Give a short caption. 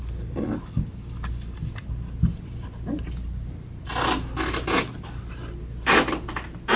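A Zeiss microscope condenser being taken off and handled.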